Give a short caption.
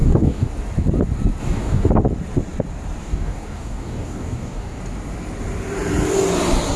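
Road traffic heard from a moving car, with steady engine and road noise and vehicles passing, broken by two brief cuts to silence.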